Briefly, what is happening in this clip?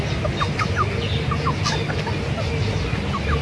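Chickens in a yard.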